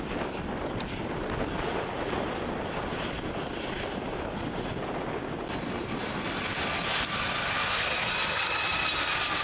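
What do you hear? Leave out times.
Jet airliner engines, a Boeing 757 on final approach to land: a steady rush of engine noise.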